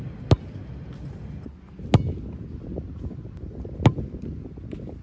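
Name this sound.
soccer ball kick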